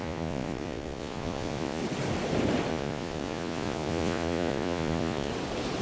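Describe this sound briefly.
Waves washing onto a beach, with wind buffeting the microphone.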